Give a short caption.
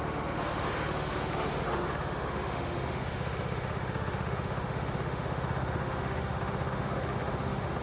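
Hand tractor engine running steadily at a constant speed while it tows a loaded trailer.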